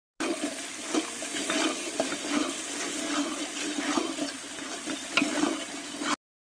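Long ladle stirring a wet, sizzling tomato masala in a large metal pot, with frequent small scrapes and clicks. It starts about half a second in and cuts off suddenly about a second before the end.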